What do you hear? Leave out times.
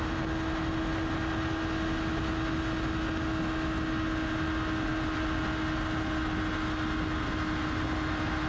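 Yamaha R6 inline-four engine running at a steady, high cruising pitch.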